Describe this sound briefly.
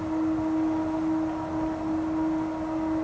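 A steady hum at one pitch with fainter overtones, wavering slightly in strength.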